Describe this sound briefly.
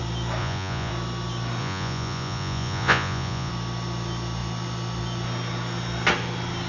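Mori Seiki NV-5000 CNC vertical machining center running, a steady electrical hum and whine with its table traversing along the axes.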